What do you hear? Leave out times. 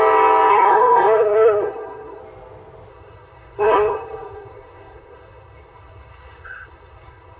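CSX diesel locomotive's air horn sounding a chord in three blasts, two long and one short. This is the opening of the long-long-short-long signal a train sounds as it approaches a grade crossing.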